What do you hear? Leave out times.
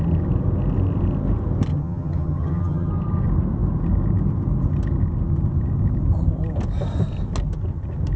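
Car driving, heard from inside the cabin: a steady low engine and road rumble, with a few sharp clicks.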